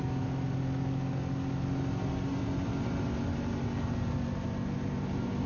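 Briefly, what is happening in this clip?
Yamaha 250 V6 outboard motor accelerating the boat from low speed.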